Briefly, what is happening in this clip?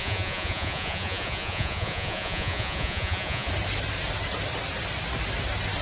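Torrential, wind-driven rain pouring down in a steady, dense hiss that does not let up.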